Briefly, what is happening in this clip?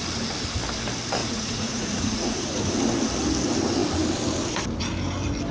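Frozen pork belly slices sizzling on a hot grill plate in a steady, loud hiss, with a few faint clicks of metal tongs turning the meat.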